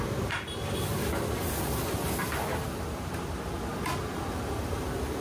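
Long metal paddle stirring onions, tomatoes and green chillies in oil in a large aluminium cooking pot, knocking and scraping against the pot a few times, over a steady low rumble.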